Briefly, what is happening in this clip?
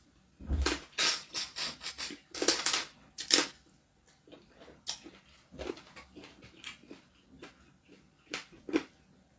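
Close-miked eating sounds: wet chewing, lip smacks and sucking as a man bites chicken from pepper soup and licks his fingers, in irregular clusters of sharp smacks.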